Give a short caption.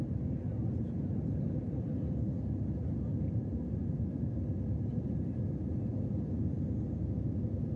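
Steady low rumble of a jet airliner's engines and rushing air, heard from inside the cabin during the climb after takeoff, with a faint steady hum over it.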